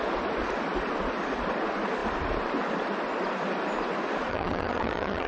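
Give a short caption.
Steady rush of a small creek running over a shallow rocky riffle, swollen by rain, with a couple of brief low bumps.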